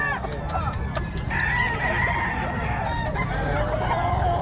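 Gamecocks crowing, with calls overlapping one another, and some clucking.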